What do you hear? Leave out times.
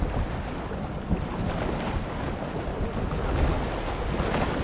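Small waves washing over a low rock shelf at the water's edge, swelling and easing in irregular surges, with wind buffeting the microphone.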